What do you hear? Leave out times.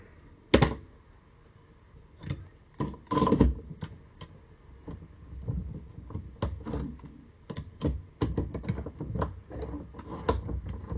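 Irregular metallic clicks and clanks from handling an aluminum strip, locking pliers and a bench vise.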